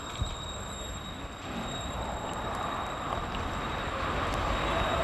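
Street traffic noise: the even noise of passing road traffic, growing slowly louder, then cutting off abruptly near the end.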